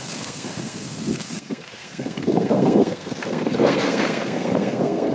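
Wind buffeting the microphone of a camera carried by a skier moving downhill, with a high hiss of skis sliding on snow that cuts off abruptly under one and a half seconds in. From about halfway, the wind rumble gets louder and more gusty.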